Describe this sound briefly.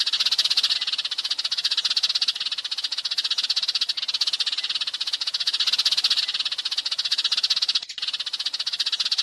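A flock of Eurasian tree sparrows chirping in a dense, continuous chatter. It is a sparrow flock-calling recording of the kind played to lure sparrows in.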